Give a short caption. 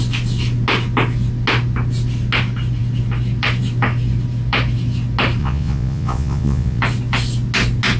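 Chalk writing on a blackboard: a long series of sharp clicks and taps as the chalk strikes and strokes the board, irregular and in places in quick runs, over a steady low hum.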